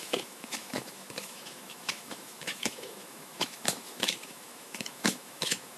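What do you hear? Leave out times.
A stack of football trading cards handled by hand, each card slid off the pile and held up.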